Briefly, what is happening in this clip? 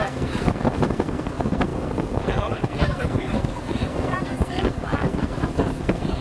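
A motorboat's engine running steadily at speed, with wind buffeting the microphone and the rush of water. Voices call out now and then over the noise.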